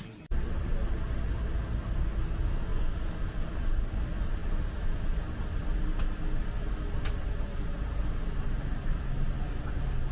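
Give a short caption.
Tour coach running along the road, heard inside the cabin: a steady low engine drone with road rumble.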